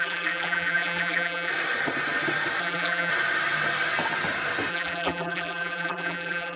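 Small tank steam locomotive hissing steadily with escaping steam, with a few light metallic knocks about halfway through.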